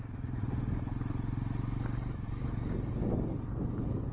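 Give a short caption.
Bajaj Pulsar NS400Z's single-cylinder engine idling.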